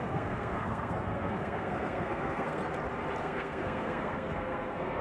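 Ten Aermacchi MB-339 PAN jet trainers, each with a single Rolls-Royce Viper turbojet, flying overhead in close formation. Their engines make a steady, even rushing rumble that neither rises nor falls.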